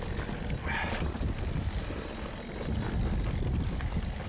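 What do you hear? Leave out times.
Mountain bike riding fast down a dirt singletrack: steady rumble of tyres and wind, with frequent knocks and rattles as the bike goes over bumps.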